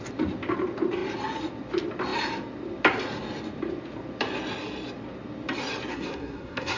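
Chef's knife chopping green onions on a cutting board, then scraping the chopped onions off the tilted board with the blade: a run of short knife strokes and rasping scrapes, with one sharp knock about two and a half seconds in.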